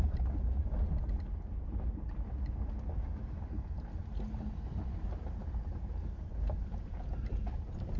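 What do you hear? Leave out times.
2011 Subaru Outback rolling slowly down a gravel road, heard from inside the cabin: a steady low rumble of engine and tyres with scattered small ticks of gravel under the tyres.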